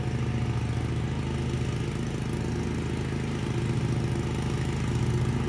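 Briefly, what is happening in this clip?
Lawn mower engine running steadily at a constant speed, its level swelling and dipping slightly as the mower moves.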